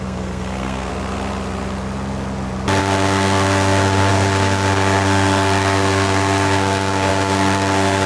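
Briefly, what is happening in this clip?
Powered paraglider engine and propeller running steadily in flight.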